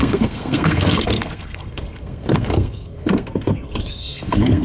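Irregular knocks and scrapes of fishing gear being handled against a plastic kayak hull and deck, with a few louder bumps spread through.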